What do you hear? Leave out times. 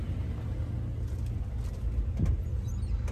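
1979 Chevrolet C10's original 250 cubic-inch inline-six running under way with a steady low rumble.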